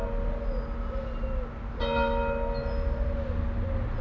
heiligenhaus, hauptstrasse, church bells
verkehr von der hauptstrasse und kirchglocken der evangelischen alten kirche am abend
soundmap nrw: social ambiences/ listen to the people - in & outdoor nearfield recordings, listen to the people